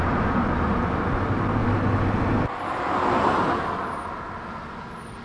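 Mercedes-Benz CLA coupé driving on a road, engine and tyre noise. The sound cuts in suddenly, changes abruptly about two and a half seconds in, swells to a peak about a second later, then fades as the car draws away.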